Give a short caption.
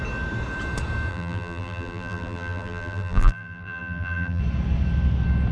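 Amtrak Superliner bilevel passenger cars rolling past close by: a steady rumble and hiss of wheels on rail.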